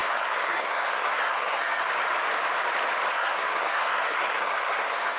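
Mountain stream flowing over rocks: a steady, even rush of water with no single splash standing out.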